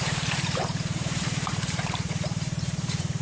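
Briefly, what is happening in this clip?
A steady low hum with a fast pulse runs throughout. Over it come faint splashes and rustles of water and wet plants as people wade through a weed-choked pond.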